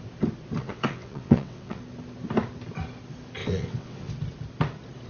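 Irregular light clicks and knocks of hands handling a power cord, its plug and a plug-in outlet tester on a workbench.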